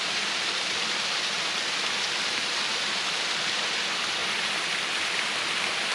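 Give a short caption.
Water running over a partly ice-covered waterfall.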